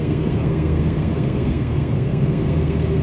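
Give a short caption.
Steady engine drone and road noise heard from inside a moving vehicle, the engine's low hum shifting in pitch a couple of times as it speeds up and changes gear.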